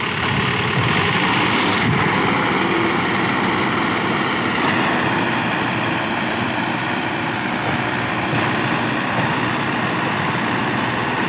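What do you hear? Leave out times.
Small tipper truck's engine running steadily while its hydraulic hoist tips the loaded bed to dump soil.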